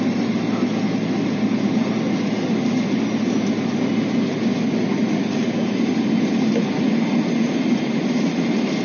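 Boeing 777-300ER's GE90-115B jet engines running at idle while the airliner taxis, heard from inside the cabin as a steady, even rumble with a low hum.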